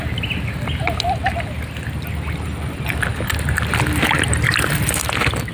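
Pond water sloshing and small splashes, with scattered light clicks, as hands work a monofilament gill net in the water to free a caught fish; the splashing is busiest about three and a half to four and a half seconds in, over a low steady rumble.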